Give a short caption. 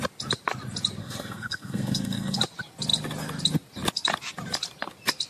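Small die-cast toy car wheels rolling and scraping over rough, gritty concrete, giving an irregular run of crunchy crackles and small clicks.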